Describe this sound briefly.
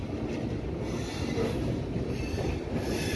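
Passenger train coach running, with wheels clattering over rail joints and a few brief wheel squeals as it moves through a station.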